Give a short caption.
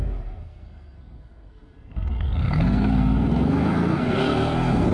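Mercedes-AMG G63's twin-turbo V8 through a valvetronic catback exhaust: the engine note falls away and quietens.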